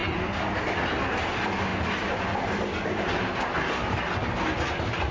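A moving passenger train heard from inside the carriage: a steady rumble of wheels on rails, with some rattling.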